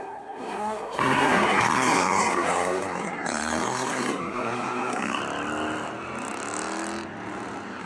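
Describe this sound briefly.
Cars drifting and doing donuts, engines revving hard with pitch swinging up and down over and over, and tires squealing as they slide.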